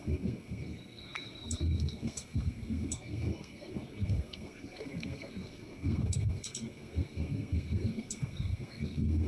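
Computer mouse clicking as text is selected in a document, a scattering of sharp clicks over a low, muffled rumble that comes and goes.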